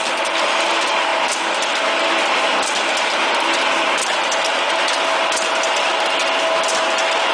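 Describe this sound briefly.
Can seaming machine running steadily.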